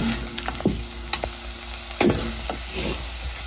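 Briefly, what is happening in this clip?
Metal spatula scraping and knocking carrot halwa out of a hot metal pan into a glass bowl: a few sharp scrapes and taps.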